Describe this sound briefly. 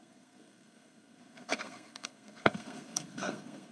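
Small hand chisel paring wood fibres: short scraping cuts pushed by hand, with two sharp clicks.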